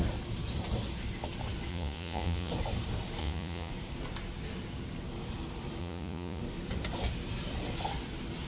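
Hakka noodles being stir-fried in a wok over a high-flame gas burner: a steady loud rush and hiss from the burner and the frying, with the metal ladle clanking against the wok a few times.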